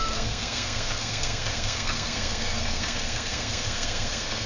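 Diced onions beginning to sizzle gently in a little oil in a wok over low heat, over a steady low hum, with a few light knocks.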